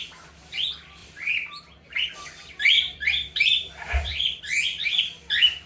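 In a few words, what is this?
budgerigar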